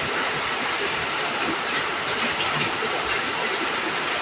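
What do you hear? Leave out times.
Steady rushing hiss of heavy rain, with a few small clicks of chopsticks against a porcelain bowl.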